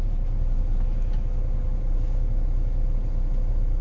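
Scania S500 truck's 13-litre inline-six diesel running steadily at low speed, heard from inside the cab as a deep rumble. A faint steady whine sits above it.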